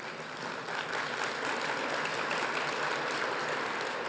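Audience applauding in a large hall, building up about a second in and then holding steady.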